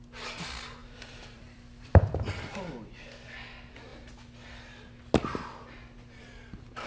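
Heavy exhaled breaths from exertion during weight swings, with two sharp knocks about a third and three quarters of the way through, the first the loudest. A low steady hum runs underneath.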